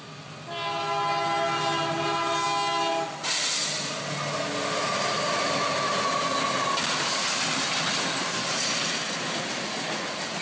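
Diesel freight locomotive's horn sounding one long chord for about two and a half seconds, then the loud rumble of the train passing. About seven seconds in comes one sharp bang, the train striking a truck at the crossing.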